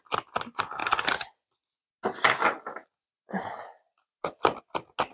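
A deck of oracle cards being shuffled by hand, in several short bursts of rapid card flicks with brief pauses between.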